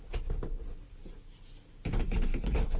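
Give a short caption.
Parkside 20 V cordless battery being handled and slotted into a hard plastic tool case: a string of light knocks, clicks and scrapes, plastic against plastic.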